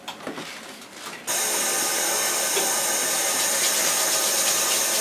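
Steady hiss of compressed gas flowing through the lung-function testing equipment, switched on abruptly about one and a half seconds in and holding level.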